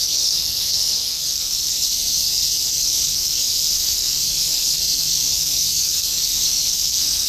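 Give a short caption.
A chorus of many cicadas buzzing together in one dense, unbroken, high-pitched drone.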